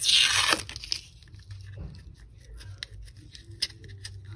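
Brown protective paper being peeled and torn off a clear acrylic stamping block: one short loud rip just after the start, followed by small crinkles and ticks as the paper is handled.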